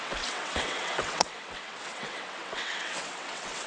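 A hiker's footsteps on a dirt forest trail: soft, irregular thuds with a faint rustle of brush and pack, and one sharp click about one and a half seconds in.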